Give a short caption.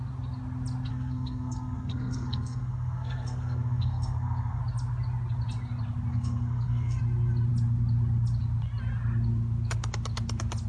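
Wild birds chirping in short, scattered calls over a steady low hum.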